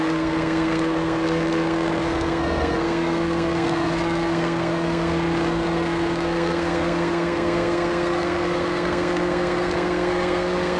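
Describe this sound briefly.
Motorcycle engine running steadily at cruise.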